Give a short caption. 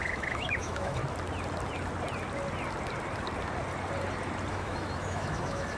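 Forest ambience.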